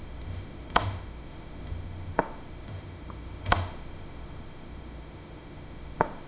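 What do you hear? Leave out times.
Five sharp clicks at uneven spacing, with fainter high ticks between them. These are the clicks of online chess being played on a computer as pieces are moved, over a faint low hum.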